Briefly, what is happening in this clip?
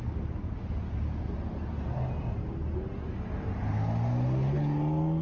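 Performance cars accelerating away hard, the engine pitch rising in sweeps and dropping back at each upshift.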